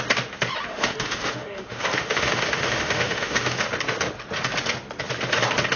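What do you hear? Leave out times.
Sentro knitting machine being hand-cranked: its plastic needles clatter rapidly as the ring turns.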